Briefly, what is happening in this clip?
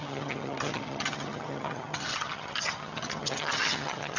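Inline hockey skate wheels rolling and scraping on a plastic sport-court surface, with sharp clacks of sticks and puck striking scattered irregularly through it.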